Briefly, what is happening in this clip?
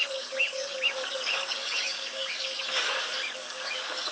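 Bush ambience of many small birds chirping and whistling over a steady insect trill.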